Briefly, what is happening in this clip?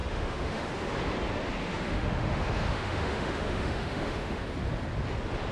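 Rough sea surf breaking and washing over the rocks of a jetty, swelling and easing with each wave, with wind buffeting the microphone.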